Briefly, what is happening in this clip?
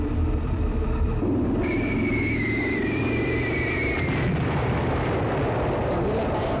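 Agitated voices shouting and wailing over a steady low rumble.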